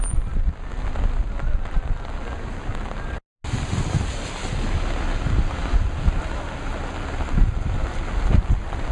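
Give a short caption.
Heavy rain hissing steadily, with wind rumbling and buffeting on the microphone.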